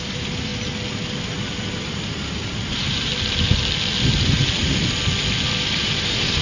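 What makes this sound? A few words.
pinwheel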